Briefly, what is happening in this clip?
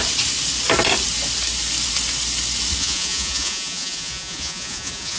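Beef and minced garlic sizzling in a nonstick frying pan as they are stirred.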